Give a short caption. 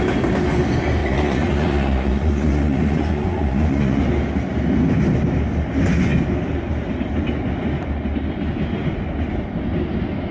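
Freight train of tank cars rolling past on steel rails, its wheels clattering over the track.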